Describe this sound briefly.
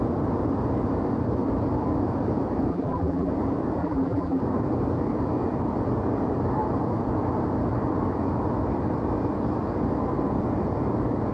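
Steady low rumble of downtown city ambience, distant traffic blending into a constant wash.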